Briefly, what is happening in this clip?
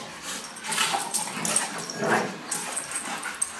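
An 8-month-old Alaskan Malamute and an 11-month-old Golden Retriever wrestling.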